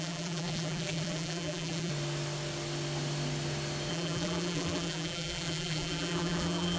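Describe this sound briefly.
Steady electrical or mechanical hum: a constant low drone with a fainter higher tone, over an even hiss.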